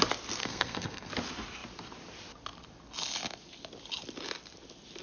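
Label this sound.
plastic bag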